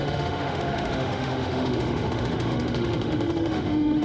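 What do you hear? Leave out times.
Engines running under way on a dirt trail.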